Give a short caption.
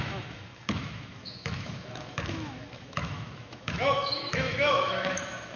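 A basketball bouncing on a hardwood gym floor during play, under continuous shouting and talking from players and spectators, echoing in a large gym.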